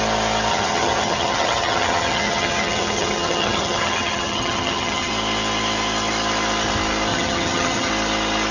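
Built-in air compressor of a CAT PPSCL3 lithium power station starting up and running steadily, pumping air into a basketball through a needle valve.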